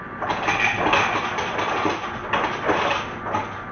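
Ice cubes clattering into a cup: an uneven rattle for about three and a half seconds, with a few louder clacks.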